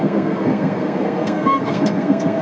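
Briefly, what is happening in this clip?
Kintetsu 3220 series electric train running, with a steady rumble and scattered sharp clicks.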